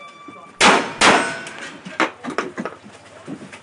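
Two gunshots from a cowboy action shooter's long gun, a little under half a second apart, followed about a second later by a few lighter metallic clanks.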